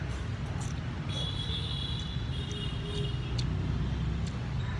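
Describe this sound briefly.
Steady street traffic noise with a continuous low rumble.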